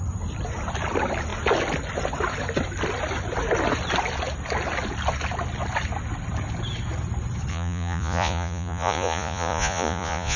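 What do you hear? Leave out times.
Water splashing and sloshing as a golden retriever swims and wades through shallow lake water. The splashes come frequently and irregularly over a steady low rumble.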